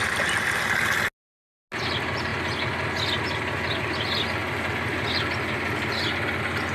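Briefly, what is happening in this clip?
Water pouring from a black irrigation pipe into a flooded earthen basin around a tree, a steady rushing and gurgling.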